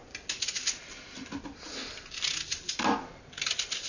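Peeled onions being dropped into the plastic bowl of a small food processor: scattered light knocks and handling rustles, with one sharper knock about three seconds in.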